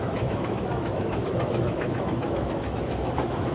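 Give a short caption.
Mall escalator running, a steady low hum with a fast, even clacking from its steps, over the murmur of shoppers' voices.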